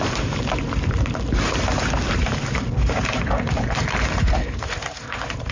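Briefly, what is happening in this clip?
A plastic USPS padded flat-rate bubble mailer crinkling and rustling as hands press it flat and handle it. The crackles come irregularly.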